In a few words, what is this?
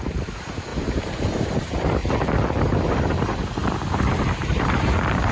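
wind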